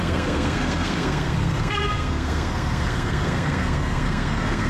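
Steady street traffic noise with one short vehicle horn beep about two seconds in.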